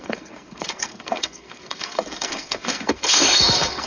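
Light metal clinking and scuffing steps, then a loud metallic crash with a short ringing tail about three seconds in.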